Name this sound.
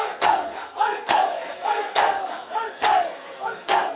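chest beating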